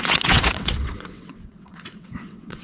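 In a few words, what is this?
plastic bag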